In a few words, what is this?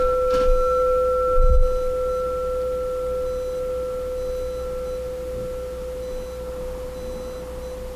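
chime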